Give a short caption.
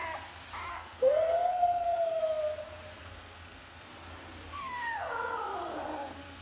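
Young puppy howling.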